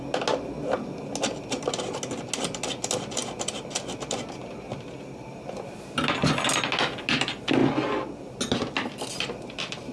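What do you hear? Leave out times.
Clicks, rustles and clatter of hands working a soldering station: swapping the soldering handle's plug-in cord and pressing the station's front-panel controls.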